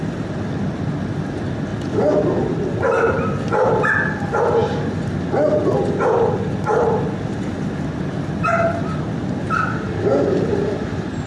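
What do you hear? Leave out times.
Dogs barking in short bursts in a shelter kennel.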